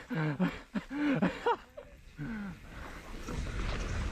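A man's voice in a string of short wordless exclamations, each syllable bending up and down in pitch. In the last second and a half a steady rushing noise builds: wind on the helmet camera's microphone and tyre noise as the mountain bike rolls on.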